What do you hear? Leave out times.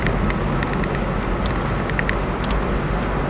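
Steady road and engine noise of a moving car heard from inside the cabin, with light ticking rattles now and then.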